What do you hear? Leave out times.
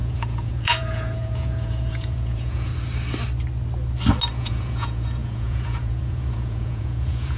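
Metal parts of a brake lathe's disc feed gearbox clicking and clinking as they are handled and fitted into the housing.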